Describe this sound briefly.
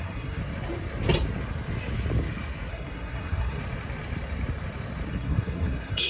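Low rumble of street traffic, dominated by a semi truck's diesel engine close by.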